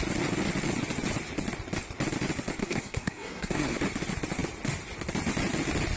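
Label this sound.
fireworks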